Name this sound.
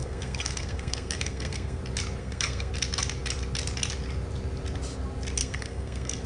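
toy rings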